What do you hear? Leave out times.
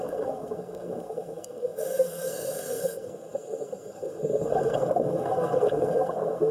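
Scuba diver breathing through a regulator underwater, heard through the camera housing: short hissing inhalations alternate with longer, louder gushes of exhaled bubbles, about three full breaths.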